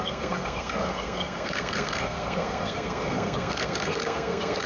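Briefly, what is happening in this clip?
Steady outdoor background noise.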